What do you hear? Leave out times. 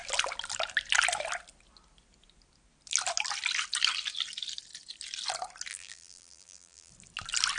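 A silicone-coated balloon whisk stirring liquid chocolate milk in a glass bowl.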